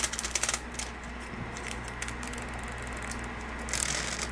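Clear protective plastic film being peeled off the glass screen of a MustHD 5-inch field monitor, crackling in quick runs of fine clicks at the start and again near the end.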